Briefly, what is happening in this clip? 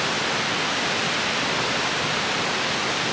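Fukuroda Falls, a wide multi-tiered waterfall, giving a steady loud rush of falling water.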